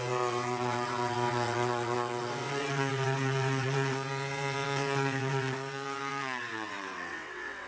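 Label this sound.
power sander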